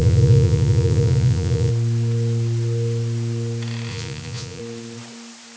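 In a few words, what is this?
piano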